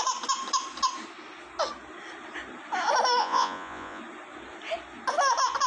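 Baby laughing in bouts of quick, high-pitched laughs: a run of them at the start, a longer burst around the middle, and another run near the end.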